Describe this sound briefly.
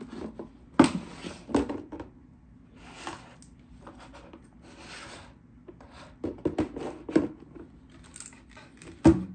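Hands handling a clear hard-plastic storage box and its lid: scattered clicks, knocks and crinkly scraping of plastic in short clusters.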